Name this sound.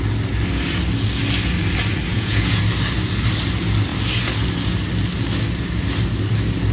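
spatula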